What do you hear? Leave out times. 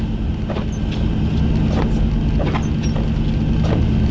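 Car driving on a snow-covered highway, heard from inside the cabin: a steady low rumble of engine and tyres that swells in places, with frequent sharp ticks and knocks at uneven intervals.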